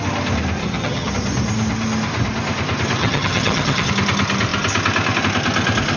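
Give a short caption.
Street traffic: a vehicle engine running close by.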